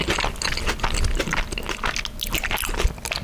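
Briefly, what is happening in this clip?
Close-miked mouth sounds of someone eating squid ink pasta with shrimp: wet chewing with many small crisp clicks and smacks, irregular throughout.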